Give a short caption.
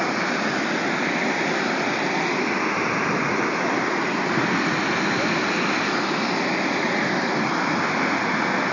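Steady rush of creek water below a dam, an even noise that holds without a break.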